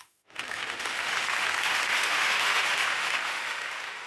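Audience applauding: a dense patter of clapping that starts about half a second in, swells, then slowly dies away.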